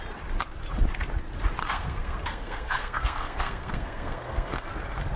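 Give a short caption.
An old bicycle being handled and wheeled along, giving irregular rattling clicks and knocks.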